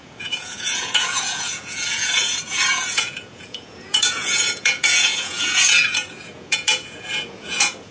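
A metal spoon stirring liquid in an enamel pot, scraping against the pot, with several sharp clinks of the spoon on the pot's sides in the second half.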